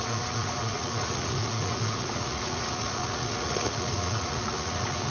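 Pot of sinigang broth bubbling at a rolling boil on a stove burner, a steady bubbling with a constant low hum underneath.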